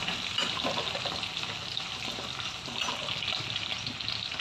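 Whole spices, bay leaves and green and red chillies sizzling in hot oil in a kadai during the tempering (tadka), with a steady crackling hiss. A metal spatula stirs them, scraping and clicking against the pan a few times.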